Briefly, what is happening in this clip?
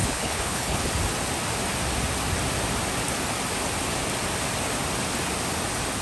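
Steady downpour of rain falling on tree leaves and a wet street, an even rushing hiss.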